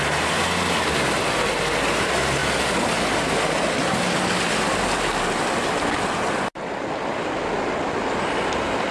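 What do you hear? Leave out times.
Isuzu V-Cross pickup's engine running as it drives through a shallow, rocky river, over the steady rush of flowing water.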